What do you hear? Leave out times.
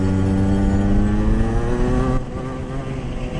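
Go-kart engine heard from on board, revs climbing steadily under acceleration.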